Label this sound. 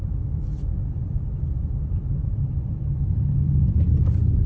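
car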